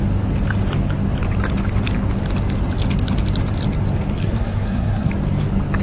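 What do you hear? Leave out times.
A wild canine chewing and crunching cooked pasta.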